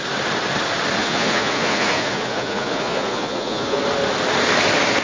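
Continuous rushing of wind on the camera microphone mixed with bicycle tyre and road noise on a paved path, played back eight times faster than normal.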